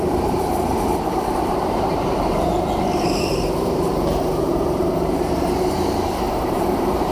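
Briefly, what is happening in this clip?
Go-kart engine running under throttle, heard close up from on board.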